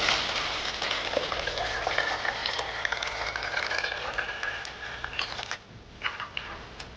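Green leaf juice poured in a thick stream onto raw rice in a pot, a splashing, gurgling hiss that cuts off suddenly about five and a half seconds in. A few light clinks follow near the end.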